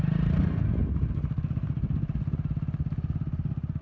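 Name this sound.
motorcycle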